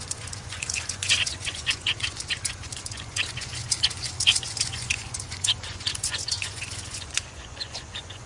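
Crushed dried chilli flakes being sprinkled over spice-coated fish steaks in a steel bowl: many small, irregular ticks and patters, over a steady low hum.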